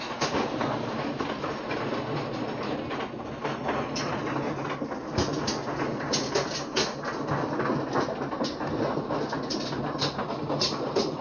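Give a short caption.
Automatic mahjong table shuffling tiles inside, a steady rattling clatter. Over it, plastic mahjong tiles click sharply as the walls are pushed forward and the hands are drawn.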